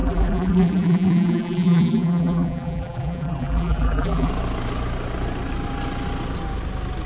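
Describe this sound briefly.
Motor vehicle engine running steadily.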